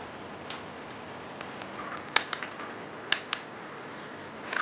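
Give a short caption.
A stone mill grinding soaked soybeans into slurry, giving a run of short grating, crunching strokes. A few light knocks follow.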